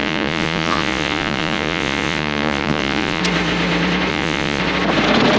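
Terex 760 backhoe loader's diesel engine running steadily while its backhoe bucket works, with a few sharp knocks and cracks as the bucket tears into a mobile home's walls and debris.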